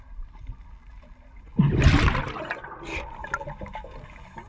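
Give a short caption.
Scuba diver breathing underwater.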